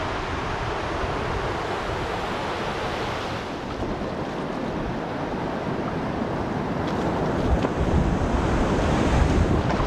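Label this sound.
river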